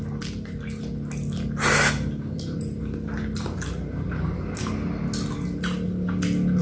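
Close mouth sounds of a person eating fried noodles: chewing and slurping with many small wet clicks, a short loud rush of noise about one and a half seconds in and a sharper one near the end.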